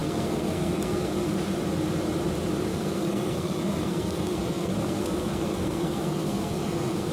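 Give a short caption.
Steady hum and hiss from an induction hob running both zones at full power, with 400 ml of water boiling in a stainless steel pot.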